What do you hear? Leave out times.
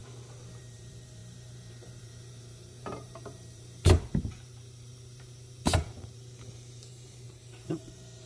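Air-driven stamping cylinder of a semi-automatic soap stamper stamping blanks on its conveyor.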